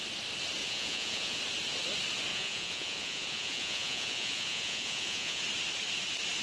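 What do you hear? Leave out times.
Creek water rushing steadily down rock cascades into churning pools, an even hiss.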